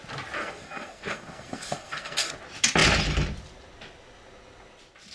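Light clicks and knocks of things being handled and of footsteps in a small room, then a louder door-closing sound about three seconds in.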